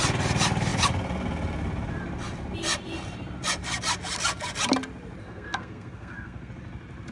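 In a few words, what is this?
hacksaw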